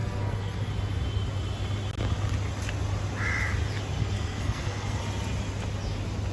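Steady low hum, with one short animal call about three and a half seconds in.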